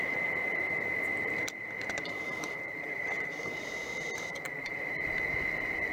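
A cricket trilling steadily on one high pitch, with a sharp click just under one and a half seconds in.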